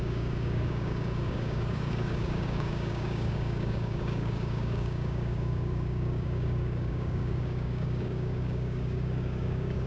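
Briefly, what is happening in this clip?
TVS Jupiter scooter's single-cylinder engine running at a steady cruise, with a constant hum and an even rushing noise beneath it.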